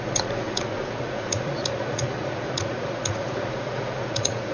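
Computer mouse buttons clicking about ten times at an uneven pace, two in quick succession near the end, over a faint steady hum.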